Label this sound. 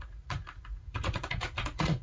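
keyboard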